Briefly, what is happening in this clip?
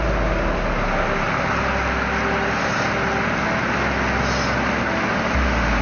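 A motor vehicle running steadily at road speed.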